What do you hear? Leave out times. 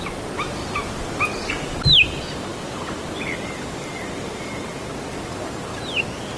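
Bush birds calling: a string of short chirps and whistles.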